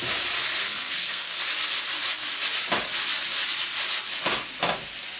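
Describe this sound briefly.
Baby corn, water chestnuts and bell peppers sizzling in hot oil in a stainless steel skillet, a steady hiss broken by a few brief clatters and scrapes as the vegetables are tossed in the pan.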